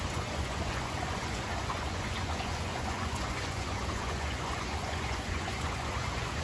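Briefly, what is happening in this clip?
Steady rain falling during a light thunderstorm.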